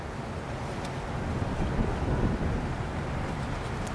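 Low, steady rumble of wind on the microphone, with a few faint soft knocks from the front brake caliper being handled and lowered back over the new pads.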